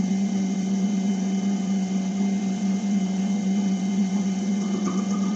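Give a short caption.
Metal Master MML 2870 MV benchtop lathe-mill running steadily at about 300 rpm with a constant motor and gear hum.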